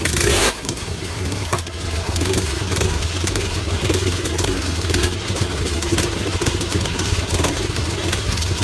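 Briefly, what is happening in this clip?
Liberty V12 aero engine running through open stub exhaust pipes, a steady loud drone at idle.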